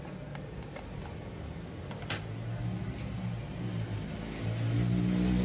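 A motor vehicle engine running, steady at first and louder about four and a half seconds in, then cut off abruptly. A single sharp click comes about two seconds in.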